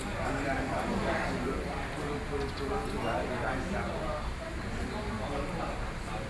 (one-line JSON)
{"title": "橋頭區橋南村, Kaohsiung City - Ciaotou Sugar Refinery", "date": "2014-05-16 14:13:00", "description": "Many tourists, Sitting next to the ice cream shop, Birds", "latitude": "22.75", "longitude": "120.32", "altitude": "19", "timezone": "Asia/Taipei"}